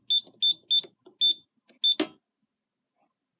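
Scantronic SC800 alarm keypad beeping once per key press: five short, high beeps at an uneven pace as the user code and the pound key are entered to reset the panel after an alarm. The keys make faint clicks, and a sharper click follows the last beep.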